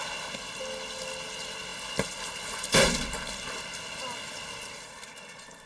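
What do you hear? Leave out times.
Children's voices at play.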